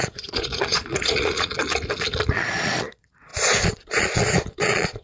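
Close-miked slurping of ramen noodles with broth. A long stretch of wet chewing with many small clicks follows, and near the end come three short slurps.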